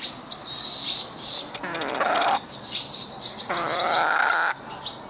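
Domestic hen vocalizing: a few thin high chirps, then two longer drawn-out calls about two seconds apart, the second cutting off abruptly.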